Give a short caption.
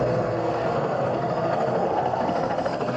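Helicopter in flight, its rotor chop and engine running steadily as it flies away over the water.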